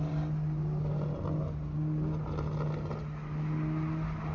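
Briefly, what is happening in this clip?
2023 Toyota GR86's flat-four engine droning steadily under way, heard from inside the cabin over road noise.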